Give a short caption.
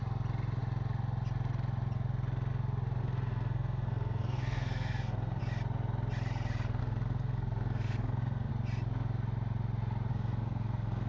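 1967 Cub Cadet 122 garden tractor's single-cylinder engine running steadily while it works its front loader, with a few short hissing bursts on top.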